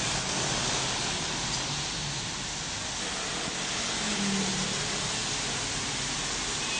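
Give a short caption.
Road traffic on a rain-wet road.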